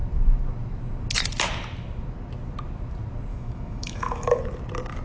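Aluminium beer can cracked open, two sharp snaps about a second in with a brief fizz after. Near the end, beer gurgles as it is poured from the can into a plastic water bottle.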